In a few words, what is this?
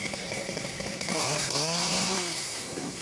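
chainsaw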